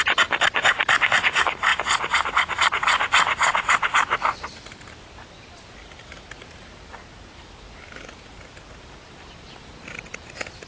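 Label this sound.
knife scraping wood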